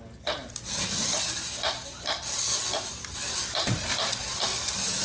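Remote-control toy Lamborghini Reventón driving across a hardwood floor: a steady hiss from its small motor and wheels, with scattered light clicks.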